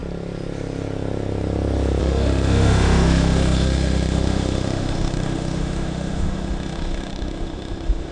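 A motor vehicle passing close by, its engine rising to a peak about three seconds in and then fading, over steady wind and road noise.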